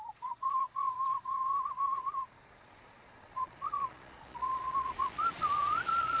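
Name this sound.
whistling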